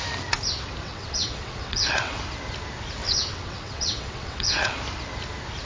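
Birds calling: short high chirps that drop in pitch, repeating every second or so, with a lower falling call about two seconds in and again about four and a half seconds in, over faint outdoor background noise.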